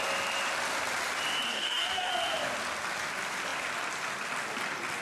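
Audience applause, a dense, steady clapping of many hands that eases a little near the end.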